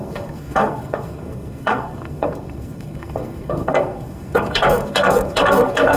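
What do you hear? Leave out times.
Hand ratchet clicking in short runs, with socket and metal parts clinking, as exhaust manifold mounting studs and nuts are run in by hand. The clicks come in bursts.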